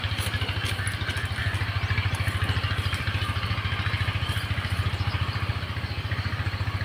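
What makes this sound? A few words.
engine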